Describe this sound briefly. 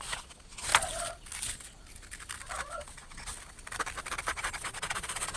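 Scissors cutting a sheet of paper pattern, with the paper rustling as it is handled.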